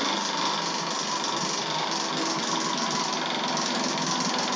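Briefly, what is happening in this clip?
Prize wheel spinning fast, its pointer flapper clicking rapidly against the pegs around the rim in a steady ticking rattle.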